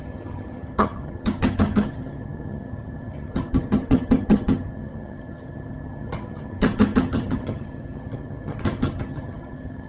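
A utensil knocking quickly against a metal mixing bowl in about five short bursts of rapid strokes, as cake batter is stirred by hand.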